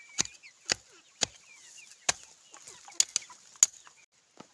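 Hoe blade chopping into dry, stony soil: about nine sharp strikes at uneven half-second intervals, stopping about four seconds in. Chickens cluck in the background.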